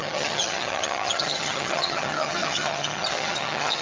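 A basketball being dribbled on a hardwood court, with several short, high sneaker squeaks over the steady murmur of an arena crowd.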